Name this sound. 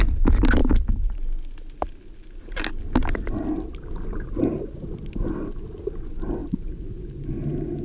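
speargun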